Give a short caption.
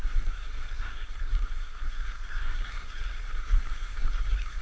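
Snowboard sliding and scraping over packed snow, with wind rumbling on an action camera's microphone.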